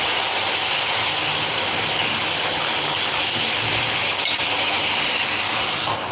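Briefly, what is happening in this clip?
A whole-wheat puri deep-frying in hot oil in a kadai, the oil sizzling steadily.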